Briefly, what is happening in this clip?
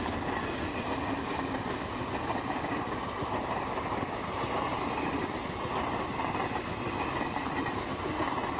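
Long rake of passenger coaches rolling past at speed: a loud, steady rush of wheels on rail with dense, uneven clatter. In the first moment, a pitched horn blast from the WAP-7 electric locomotive cuts off.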